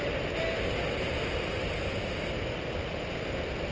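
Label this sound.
ambience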